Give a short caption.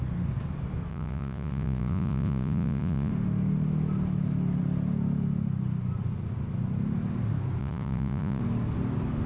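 Road and traffic noise recorded from a vehicle driving on city streets: a steady low rumble of engine and tyres.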